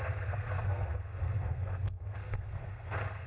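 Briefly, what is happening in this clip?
Water splashing and lapping around a longboard as the surfer paddles.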